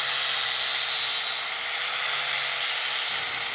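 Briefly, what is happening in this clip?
Electric angle grinder fitted with a foam-backed sanding disc, running and sanding a solid jackfruit (langka) wood door. Its motor whine holds steady.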